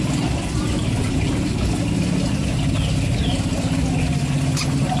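A steady low motor hum with a fast, even pulse. A few faint short high chirps fall in pitch, and there is one sharp click near the end.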